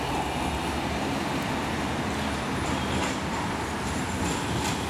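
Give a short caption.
Alstom Citadis tram pulling away.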